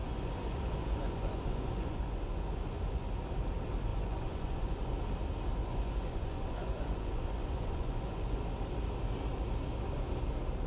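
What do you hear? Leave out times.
Light aircraft's piston engine and propeller droning steadily in the cockpit on final approach.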